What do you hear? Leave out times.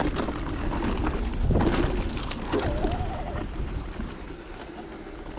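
Merida eONE-SIXTY electric mountain bike ridden over rough trail: tyres, chain and frame rattling and clattering over stones and roots, with many short knocks throughout.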